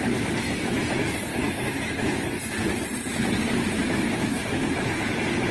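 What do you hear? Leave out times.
Open gondola wagons of a heavy freight train rolling past close by at speed: a loud, steady rumble and rattle of steel wheels on the rails, with occasional knocks as wheels pass over rail joints.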